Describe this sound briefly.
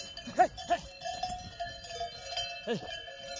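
Cowbells on walking cattle clanking irregularly, several bells ringing at once.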